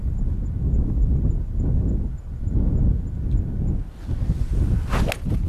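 Golf tee shot with an iron, a 3-iron: the swing's swish builds over about a second and ends in one sharp, crisp crack of clubface on ball near the end. Wind rumbles on the microphone throughout.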